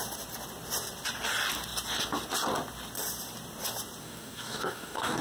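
Paper rustling as pages of a spiral-bound sketchbook are turned and a hand brushes over them: a few soft rustles, the longest near the end.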